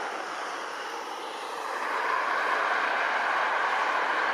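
Airbus A330-200 twin jet engines at takeoff thrust during the takeoff roll, heard from afar as a steady rushing noise. The noise swells about two seconds in.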